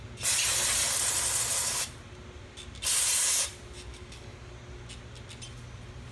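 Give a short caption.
Aerosol cleaner hissing out through a straw onto the outside of a Briggs & Stratton lawn mower carburetor, in three bursts.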